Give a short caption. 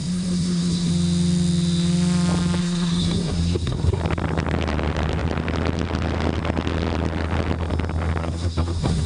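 Brushless motors and propellers of a 550mm quadcopter humming steadily, heard from the GoPro on board.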